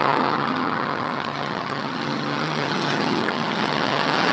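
Steady rushing background noise, like road traffic or a running fan, with a couple of faint clicks. It cuts off abruptly near the end.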